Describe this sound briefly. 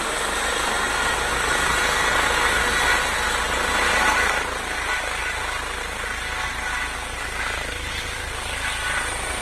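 Twin-turbine Eurocopter EC135 air-ambulance helicopter running at full power, with a high turbine whine over the rotor noise, as it lifts off and flies overhead.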